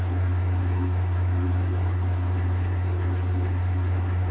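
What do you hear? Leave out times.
Steady low electrical hum with no change in level, with a couple of faint clicks.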